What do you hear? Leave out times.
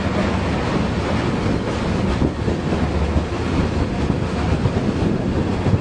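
Vintage railway passenger carriage running along the track, heard from an open carriage window: a steady rolling rumble of wheels on rails, with occasional sharp clicks.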